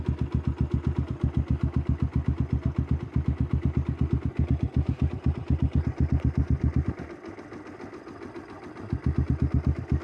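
Honda XR200's air-cooled single-cylinder four-stroke engine idling, a steady even exhaust beat of about seven pulses a second. About seven seconds in the beat fades for roughly two seconds, then comes back.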